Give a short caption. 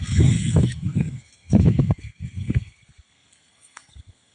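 Wind buffeting the microphone in gusts.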